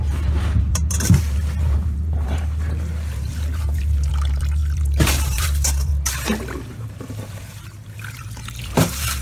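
Slotted metal ice scoop skimming slush out of an ice-fishing hole: water sloshing and dripping through the scoop, with several sharp knocks as it strikes the ice or the hole's edge. A low steady hum underneath drops away about two-thirds of the way through.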